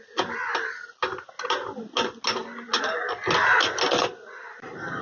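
Steel gears and shaft of a Royal Enfield UCE 350 gearbox clicking and clinking against each other and the aluminium casing as the main shaft is worked into place by hand, in a rapid, irregular run of sharp clicks. The clicks stop near the end, when the shaft seats; once seated it makes no more noise.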